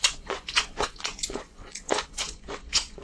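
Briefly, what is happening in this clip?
Close-miked eating: a person biting and chewing sauced meat, with a dense run of sharp, crisp crunches.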